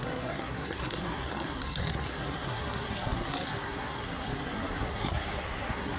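Motorcycle engine running while riding, under steady wind and road noise, with a short knock about five seconds in.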